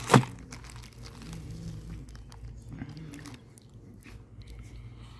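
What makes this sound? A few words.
plastic bag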